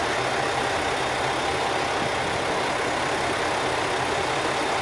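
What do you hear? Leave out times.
Steady running noise of a train standing at the platform, its engine or equipment idling without a break.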